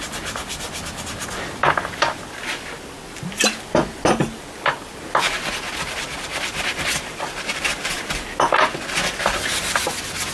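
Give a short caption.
A cloth rag rubbing metal polish over the steel parts of a Bahco Model 31 adjustable wrench, in spells of quick scrubbing strokes. Now and then there is a sharp knock or clink.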